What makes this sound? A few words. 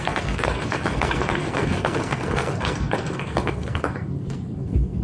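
applause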